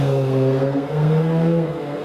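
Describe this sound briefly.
Turbocharged 1.5JZ inline-six in a Nissan S13 240SX running on the dyno.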